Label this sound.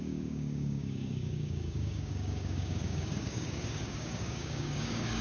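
motor vehicle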